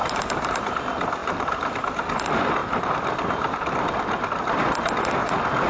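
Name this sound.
road noise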